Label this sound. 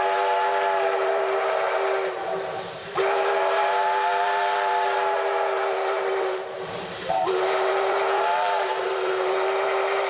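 steam whistle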